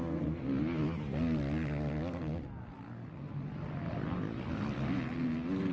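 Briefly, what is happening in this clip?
Motocross bike engine revving hard as it passes close, its pitch rising and falling with throttle and gear changes.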